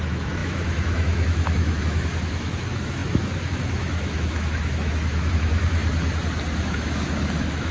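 Steady rush of a flood-swollen creek running fast over its banks, with rain falling, an even noise with a deep low rumble underneath. One short knock about three seconds in.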